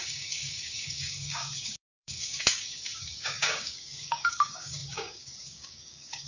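Chopped onions and green chillies sizzling in hot oil in a frying pan, with scattered small pops and crackles; a wooden spatula stirs them at the start. The sound briefly cuts out about two seconds in and grows slightly fainter toward the end.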